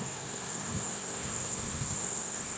Eisenacher Straße, Ehrenberg/Seiferts (Rhön) - Rhönschafhotel.Schäferwagen
Ehrenberg, Germany, 25 July 2013, ~15:00